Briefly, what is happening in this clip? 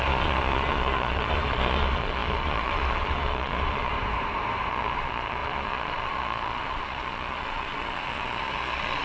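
Motorcycle riding on the road.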